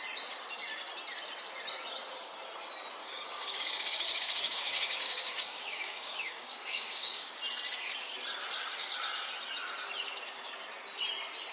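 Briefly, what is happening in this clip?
Birds chirping and singing in rapid trilled phrases, one phrase after another with short gaps between.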